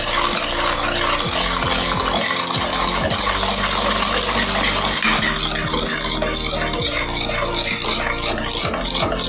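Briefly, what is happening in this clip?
Wire whisk beating a thick sugar, ghee and curd cake batter in a stainless steel bowl: rapid, continuous scraping and swishing with the wires clinking against the metal now and then.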